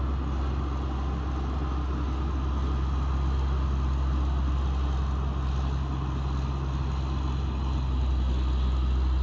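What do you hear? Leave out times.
The diesel engine of a 2002 John Deere 9320 4WD tractor running steadily.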